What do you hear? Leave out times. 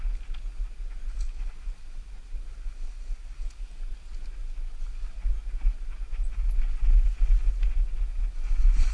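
Mountain bike rolling down a rough dirt trail: a heavy low wind rumble on the bike-mounted microphone, with the rattle and knocks of the bike over roots and stones.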